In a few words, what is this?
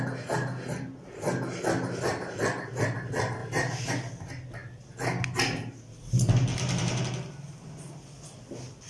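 scissors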